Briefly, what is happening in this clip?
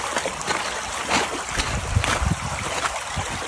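Shallow river flowing over stones, with scattered splashes from a hooked trout thrashing at the surface as it is drawn into a landing net.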